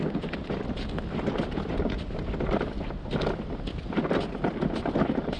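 Wind buffeting the microphone, with irregular crunching steps on sand and broken shell.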